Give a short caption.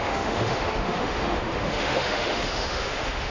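Small waves washing onto a sandy shore, a steady surf hiss, with wind rumbling on the microphone.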